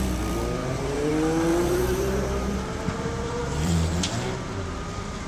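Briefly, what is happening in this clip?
A sedan's engine revving as it accelerates away.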